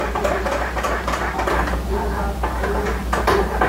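Chicken dumpling noodle soup boiling under a glass lid in a frying pan: a steady run of irregular bubbling pops and light ticks.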